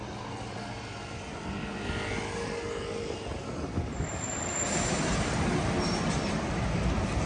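City street traffic: a motor vehicle's engine and tyre noise swelling louder about halfway through as it draws near, with a thin high squeal twice.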